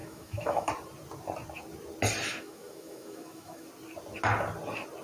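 A few soft, brief knocks and taps of a spoon and whisk against a plastic mixing bowl as spoonfuls of dry flour mix are tipped into the batter, the loudest about halfway through.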